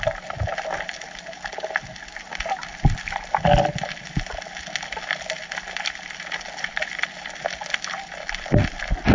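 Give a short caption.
Muffled underwater noise picked up by a camera in its waterproof housing while swimming over a reef.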